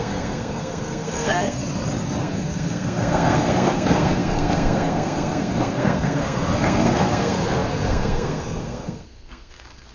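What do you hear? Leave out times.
Handheld butane torch flame running steadily as it is passed over wet poured paint.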